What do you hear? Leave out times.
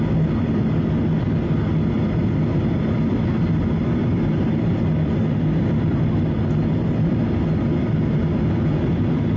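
Steady cabin noise inside a Boeing 737-800 on approach: the drone of its CFM56-7B jet engines and the rush of air over the fuselage, deep and even, with a steady low hum.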